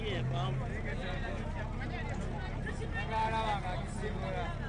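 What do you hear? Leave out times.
Crowd of spectators talking and calling over one another, with a steady low hum running underneath.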